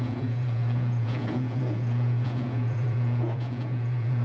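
Coin-operated jeep kiddie ride running: a loud, steady low hum with a higher tone that comes and goes in a repeating pattern.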